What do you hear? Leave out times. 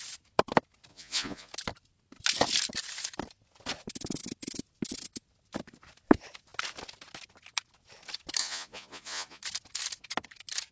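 Aerosol spray paint cans hissing in many short bursts and a few longer sprays, with sharp clicks and knocks between them.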